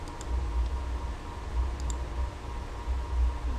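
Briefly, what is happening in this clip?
A handful of faint clicks from a computer keyboard and mouse, some in quick pairs: a captcha number is typed in and the on-screen buttons are clicked. Under them runs a steady low rumble and hum.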